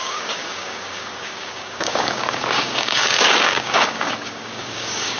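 Nylon tent fabric being handled. After a quiet start, a burst of rustling and crinkling begins a little over one and a half seconds in and lasts about two seconds, with a few sharp clicks and the loudest crinkle in the middle of it.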